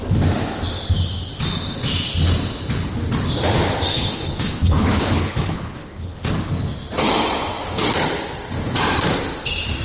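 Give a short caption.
Squash rally.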